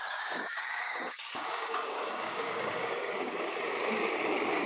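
Piling-rig machinery running steadily: a mechanical drone with some rattle. A high whine over it stops abruptly about one and a half seconds in.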